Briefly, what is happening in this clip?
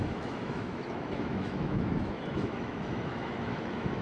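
JR 205 series electric commuter train running along the tracks: steady wheel-on-rail noise.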